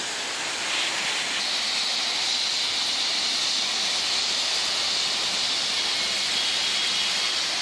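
Heavy rain pouring steadily onto a street, an even hiss that grows a little brighter about one and a half seconds in.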